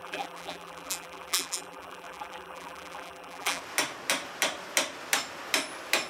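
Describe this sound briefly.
Hand hammer striking a hot railroad-spike tomahawk head held in a vise: a few light taps.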